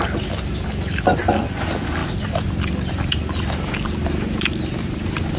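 People eating: spoons and chopsticks clicking against bowls and plates a few times, with chewing, over a steady low background hum.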